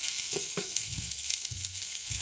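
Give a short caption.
Chunks of red onion sizzling in a hot cast iron skillet, a steady hiss, with a few soft knocks as they are stirred with a spatula.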